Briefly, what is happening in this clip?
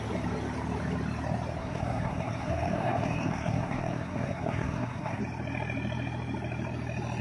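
Solis 5015 E 4WD tractor's diesel engine running under load as it drags a rotovator through a flooded paddy, puddling the mud.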